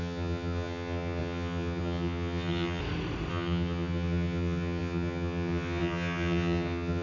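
Street traffic noise with a steady low engine hum from vehicles on the road.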